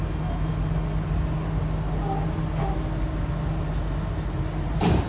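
Jakarta MRT electric metro train running between stations, heard from inside the car as a steady low rumble. Two short knocks come about four and a half seconds in.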